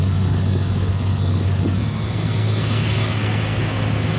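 Steady engine and road noise of a moving vehicle, heard from inside it, with a constant low hum.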